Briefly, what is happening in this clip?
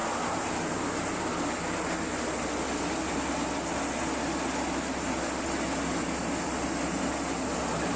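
Tractor-powered maize thresher running steadily at full work, shelling corn cobs: a loud, continuous mechanical din.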